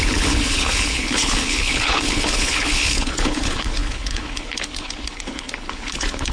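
2013 Santa Cruz Tallboy LTc mountain bike descending a dirt and rock trail: tyres rolling and crunching over the ground, with wind rumbling on the microphone. Rattling clicks from the bike over rough ground come thicker in the second half.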